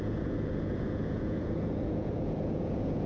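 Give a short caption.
Ultralight aircraft engine and propeller droning steadily, heard from inside the cockpit with rushing air.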